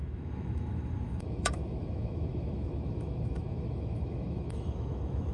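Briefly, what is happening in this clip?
Rocket stove burning down to embers.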